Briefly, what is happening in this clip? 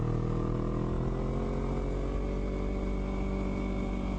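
Yamaha YZF-R25 parallel-twin engine heard from the bike while riding, the revs climbing and dropping again and again as the rider accelerates and eases off through the bends.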